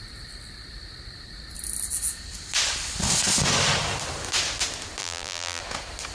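Homemade lard-style firework packed with colored stars going off about two and a half seconds in: a sudden whoosh and burst, surprisingly quiet for its size. A string of sharp cracks and pops follows over the next few seconds. Crickets chirp steadily underneath.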